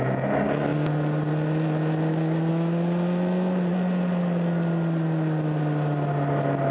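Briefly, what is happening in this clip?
Suzuki GSX-R600's inline-four engine heard onboard, its pitch rising and falling with the throttle through the bends, over steady wind and road noise.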